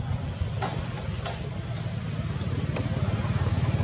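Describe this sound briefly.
Outdoor background noise: a steady low rumble.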